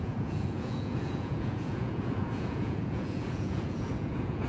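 Double-stack intermodal container cars rolling past at speed: a steady low rumble of steel wheels on the rails, with faint high wheel squeal now and then.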